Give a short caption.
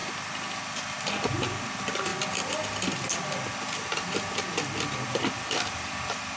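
Irregular light clicks and taps of hard plastic being handled: the cover of a white plastic submersible-pump control box being pressed and fitted.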